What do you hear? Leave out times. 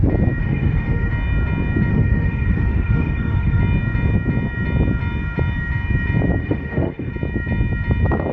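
A level-crossing warning bell rings steadily.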